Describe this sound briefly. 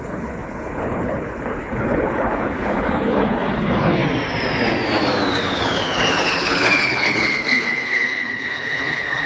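B-52 bomber's jet engines flying over, growing louder as it approaches.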